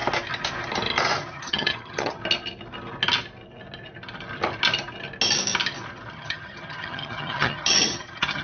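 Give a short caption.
Glass marbles rolling down carved wooden zigzag marble-run tracks: a steady rolling rumble with many irregular sharp clicks and clacks as they hit the wooden turns and one another.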